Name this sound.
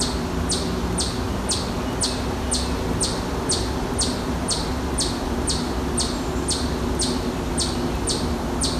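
insect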